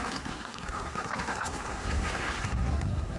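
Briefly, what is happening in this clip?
Mountain bike, a Canyon Strive CFR, riding down a rocky trail, with its tyres and frame clattering in irregular knocks and rattles over the rocks and wind rumbling on the camera microphone.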